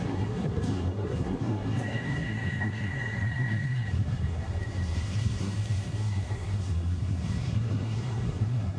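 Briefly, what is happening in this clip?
Trams running on street rails.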